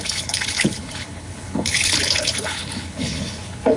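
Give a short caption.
Liquid poured from a glass bottle splashing and trickling onto a boat's deck as a libation, in two pours with a short break between them.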